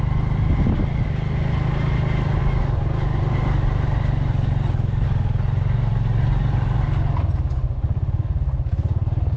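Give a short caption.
Motorcycle engine running steadily as the bike is ridden along a dirt footpath, heard from on the bike. The engine note rises and falls a little now and then.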